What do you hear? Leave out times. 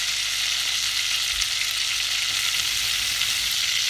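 Butter melting and sizzling in a hot pot, a steady frying hiss.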